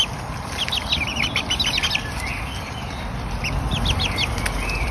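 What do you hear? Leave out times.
Two-month-old Lemon Millefleur Sablepoot bantam chicks peeping.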